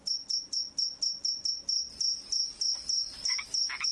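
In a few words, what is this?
cricket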